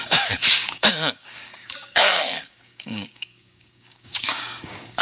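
A man coughing and clearing his throat several times in short bursts, with a pause about two-thirds of the way through.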